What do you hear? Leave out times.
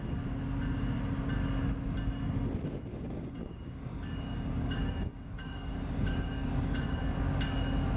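Alaska Railroad SD70MAC diesel-electric locomotives running past at slow speed with a steady low engine hum.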